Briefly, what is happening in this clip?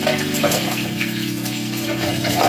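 Kitchen tap water running, with dishes and utensils clinking against each other.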